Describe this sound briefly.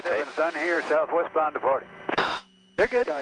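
Voices talking continuously over aircraft headset audio, with two brief breaks in the talk and a faint steady hum beneath.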